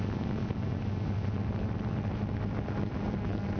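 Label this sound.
drone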